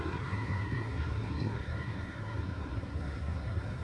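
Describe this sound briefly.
Fire truck siren sounded in tribute.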